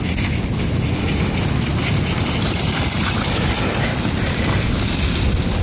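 Several dogs running over dry fallen leaves: quick, irregular crunching and rustling of paws in the leaf litter, getting louder as the pack comes closer.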